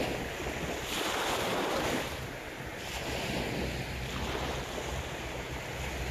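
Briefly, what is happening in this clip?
Waves washing onto a sandy beach in repeated surges, with wind buffeting the microphone.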